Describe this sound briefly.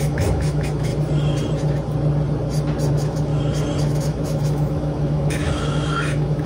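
Crayola felt-tip marker scribbling on paper, colouring in a shape with many quick back-and-forth strokes, over a steady low hum.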